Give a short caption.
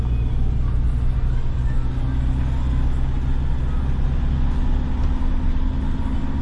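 Steady engine and road noise of a vehicle being driven, heard from inside the cabin: a continuous low drone with a steady rumble.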